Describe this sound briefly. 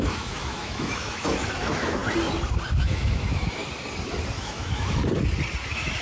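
Radio-controlled off-road buggies racing around a dirt track, their motors and tyres making a steady noise.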